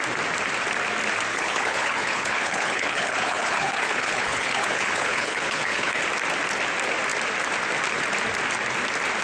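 Large theatre audience applauding, a dense, steady mass of clapping.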